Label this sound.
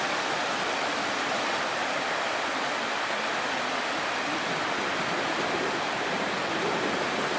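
ocean waves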